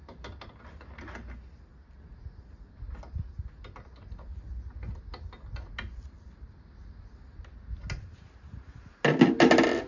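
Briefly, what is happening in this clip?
Light metallic clicks and clinks from hands and tools working on a two-stroke racing outboard's powerhead.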